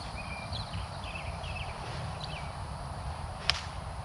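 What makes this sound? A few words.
chainsaw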